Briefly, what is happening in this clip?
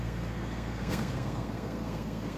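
Engine and road noise heard from inside a moving minibus.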